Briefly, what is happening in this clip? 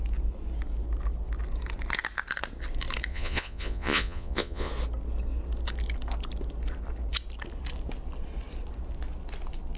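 Close-miked biting, crunching and chewing on a soy-marinated raw crab's legs and shell, in irregular cracks and crackles, over a steady low hum.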